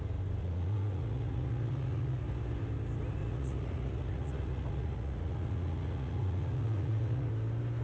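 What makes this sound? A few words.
snowmobile engine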